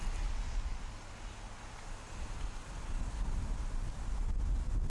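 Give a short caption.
Steady low hum of a passing Project 588 river cruise ship's diesel engines over a wash of water and background noise.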